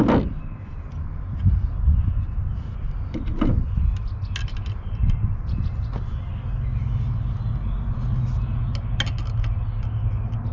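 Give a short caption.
Sharp knocks and clicks of hand tools and wood being handled while a hanger bolt is turned into a wooden table leg.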